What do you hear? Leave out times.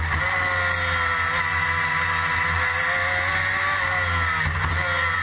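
Onboard sound of a Formula Predator's single-seater race car's 600cc engine at racing speed. The revs rise and fall over and over, with quick drops at each gear change.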